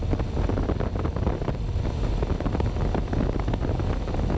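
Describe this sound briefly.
Heavy wind buffeting on a bare GoPro microphone in an open-top Lotus Elise 111R at speed. The car's Toyota 1.8-litre four-cylinder engine, fitted with a Larini Stage 2 exhaust, is heard faintly beneath it, its note shifting in pitch.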